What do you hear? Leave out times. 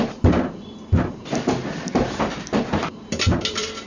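Struggle on a bed.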